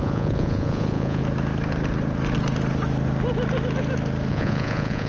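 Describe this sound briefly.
Steady engine drone of a ride-on miniature train running along its small-gauge track, with a few faint clicks over it.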